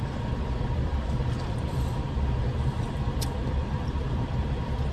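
Steady low rumble inside a car cabin from the idling car's running engine, with a faint steady hum and no change throughout.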